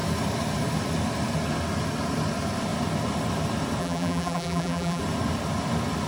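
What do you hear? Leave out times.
Thin-sliced pork belly frying in a pan with a steady sizzle, with a few light clicks from a spatula against the pan.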